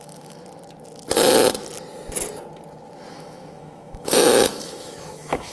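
Two MIG tack welds on a sheet-metal panel with an Eastwood MIG 175 welder: each a short burst of arc crackle lasting about half a second, about three seconds apart.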